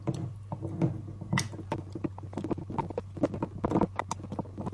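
Wooden spoon stirring rye sourdough starter and warm water in a glass jar, knocking and scraping against the glass in quick, irregular clicks as the starter is worked loose from the sides.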